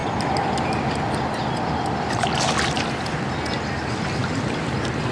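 Pond water sloshing around a landing net as it is pushed out to land a hooked perch, with a few small splashes about two seconds in.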